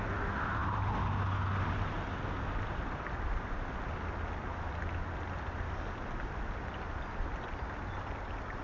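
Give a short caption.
Steady rush of a flowing stream, with low wind rumble on the microphone and a few faint clicks.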